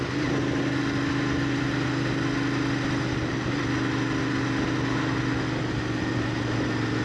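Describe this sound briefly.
Royal Enfield Interceptor 650's parallel-twin engine and exhaust running under way at a steady cruise. The note dips and steps a few times as the throttle eases and opens again.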